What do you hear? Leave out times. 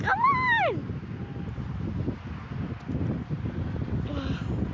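Wind buffeting a phone microphone outdoors, with handling noise throughout.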